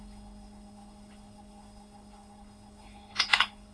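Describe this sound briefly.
Computer mouse button clicks, mostly quick double clicks.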